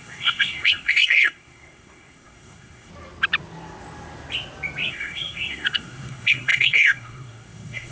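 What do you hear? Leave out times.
Red-whiskered bulbul singing.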